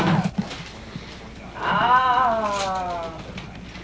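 A young girl's long, drawn-out exclamation about two seconds in, sliding slowly down in pitch, as she unwraps a boxed doll. It is preceded by a brief rustle of wrapping paper at the start.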